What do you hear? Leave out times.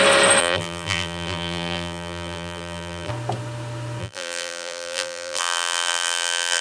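Metal lathe cutting a small metal sleeve.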